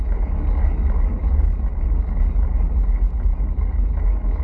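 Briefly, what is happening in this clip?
Wind buffeting the microphone of a handlebar-mounted camera on a road bike descending at speed: a steady low rumble.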